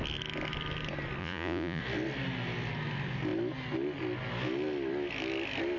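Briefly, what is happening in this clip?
Small dirt-trail motorcycle engine under way, heard from the rider's seat.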